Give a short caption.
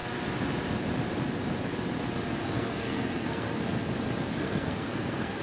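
Air rushing over the onboard camera of an FPV flying wing in flight.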